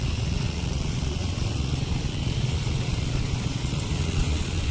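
Steady road-traffic noise from car and motorcycle engines running and idling, with no crossing bell or train.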